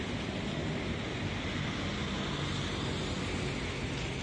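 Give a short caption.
Street traffic passing close by: engines of a minibus, auto-rickshaws and motorcycles over a steady road rumble.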